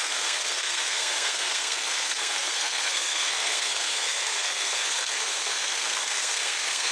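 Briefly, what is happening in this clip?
Steady rain falling: an even hiss with no breaks or separate drops standing out.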